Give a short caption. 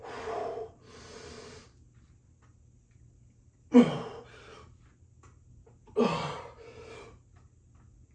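A man straining through a set of dumbbell lateral raises taken to failure: heavy breaths and effort grunts, several falling in pitch.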